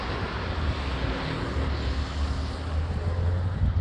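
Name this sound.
wind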